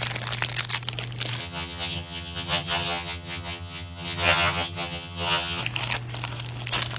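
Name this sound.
card pack wrapper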